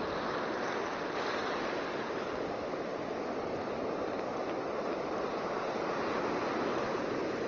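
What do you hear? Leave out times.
Ocean surf breaking and washing up the beach: a steady rushing of foam and water around the shallows.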